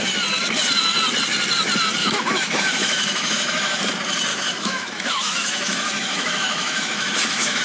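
Battery-powered toy ride-on motorcycle running slowly along a concrete sidewalk: a steady small electric-motor-and-gearbox whine with its plastic wheels rolling on the concrete, and a single small knock about two seconds in.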